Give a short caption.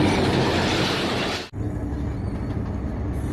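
Diesel locomotives and trains running past in a string of short cut-together clips.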